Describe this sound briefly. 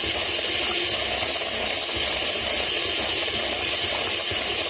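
Electric hand mixer running steadily at a constant speed, its twin beaters whisking cake batter.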